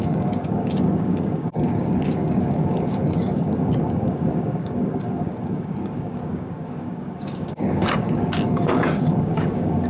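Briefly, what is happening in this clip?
A steel bezel-setting tool scraping and clicking against the sterling silver bezels of a pendant as its stones are set.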